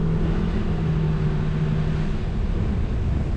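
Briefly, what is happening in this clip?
Motorcycle engine running at road speed, its note shifting a few times, with wind rushing over the microphone.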